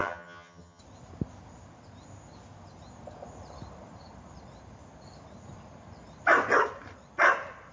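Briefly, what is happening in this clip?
A dog barking.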